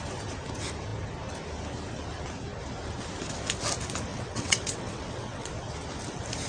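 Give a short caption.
Cardboard mailer box and packaging handled by hand.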